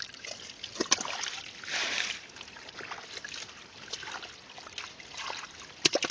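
Shallow muddy water trickling and lapping, with a few brief sharp splashes or slaps, about half a second in and again near the end.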